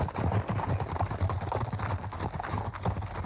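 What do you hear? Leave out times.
Hoofbeats of several horses galloping.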